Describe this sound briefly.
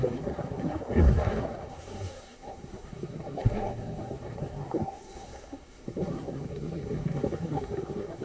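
Scuba diver breathing through a regulator, heard underwater.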